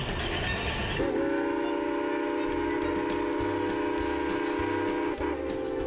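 Locomotive chime whistle blowing a long, steady multi-note chord, starting about a second in with a brief break near the end. Before it there is about a second of loud rushing noise.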